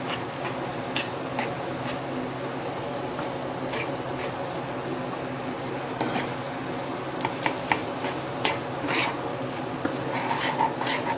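Ground beef sizzling as it browns in a frying pan: a steady frying hiss with scattered small pops and light clicks, a little busier near the end.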